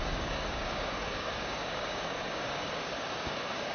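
Steady hissing rush of an Estes solid-fuel model rocket engine burning, with a deep rumble underneath that is strongest at the start.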